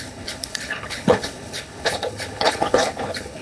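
A fluffy powder brush sweeping across the skin in quick soft strokes, a few a second, brushing off baked setting powder. A single sharp knock about a second in is the loudest sound.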